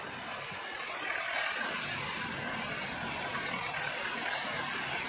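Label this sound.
telehandler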